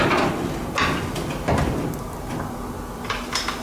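A few sharp metallic clicks and knocks, one about a second in and another just under two seconds in, then faint ticks, from hand work on metal parts under the car.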